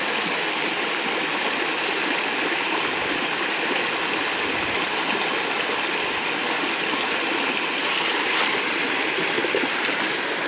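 Steady rush of water flowing down a concrete drain channel and churning white over debris. Two short, sharp knocks near the end.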